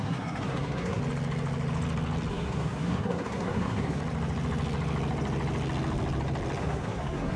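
Helicopter's engine and rotor running steadily, a loud, even, low hum, idling on the ground before take-off.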